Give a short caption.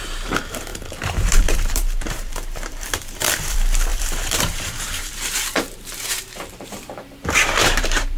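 Plastic shrink-wrap being torn and crinkled off sealed trading-card boxes, in irregular scratchy bursts with quieter gaps between.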